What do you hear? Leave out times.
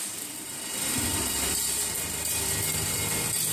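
Hardware weighing and packing machine running: vibratory bowl feeders and conveyors carrying screws, making a loud, steady hiss and rattle.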